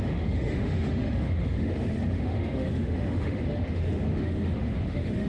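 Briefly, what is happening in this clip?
A freight train of empty flat wagons rolling past close by, its wheels rumbling and clattering over the rails.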